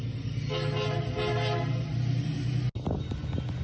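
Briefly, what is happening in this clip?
Diesel freight locomotive's engine rumbling as it approaches.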